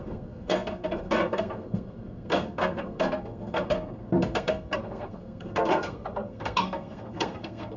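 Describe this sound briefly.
Irregular clicks and knocks of a new copper fuel line being pressed into its metal retaining clips against a car's underbody, some knocks ringing briefly.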